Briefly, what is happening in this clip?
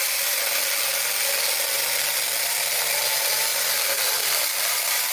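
Small corded electric chainsaw cutting through a dry tree root stump, a steady buzzing chatter of chain in wood.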